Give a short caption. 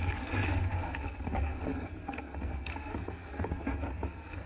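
Wind buffeting the microphone over the rush and splash of water along a Nacra 5.8na catamaran's hull sailing fast in strong wind.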